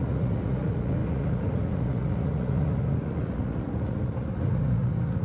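Caterpillar diesel engine of a Kenworth logging truck running while driving, heard from inside the cab as a steady low drone. The engine note eases off about two and a half seconds in and picks up again a second and a half later.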